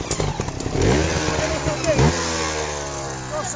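Trials motorcycle engine revving, its pitch climbing and then falling steadily away over the last second and a half.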